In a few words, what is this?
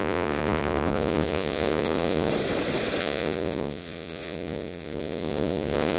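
wind noise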